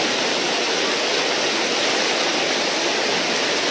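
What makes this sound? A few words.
river rapids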